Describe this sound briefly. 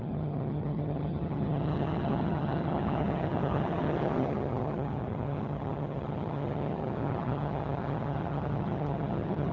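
Heavy trucks driving past with steady engine and tyre noise.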